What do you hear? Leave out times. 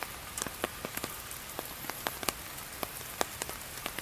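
Rain falling steadily on garden foliage, a soft even hiss.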